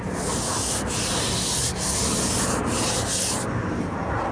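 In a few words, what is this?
hand rubbing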